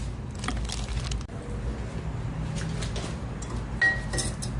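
Metal clinks of a new Bosch brake pad being handled in its caliper bracket, with one sharp clink that rings briefly about four seconds in.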